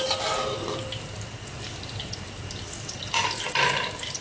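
A minced-pork omelet deep-frying in a wok of hot oil, the oil crackling and popping steadily. A metal spatula clinks against the wok just after the start, then twice more, louder, about three and a half seconds in.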